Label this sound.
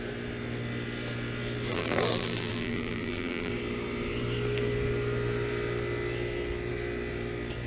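air conditioner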